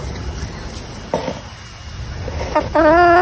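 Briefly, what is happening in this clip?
Backyard chickens clucking softly.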